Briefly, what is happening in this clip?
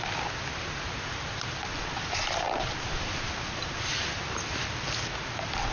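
Irregular light clicks and taps.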